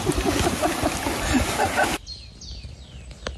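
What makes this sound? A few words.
bird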